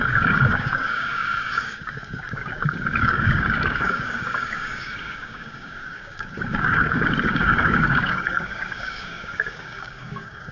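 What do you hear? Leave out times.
Scuba breathing through a regulator underwater.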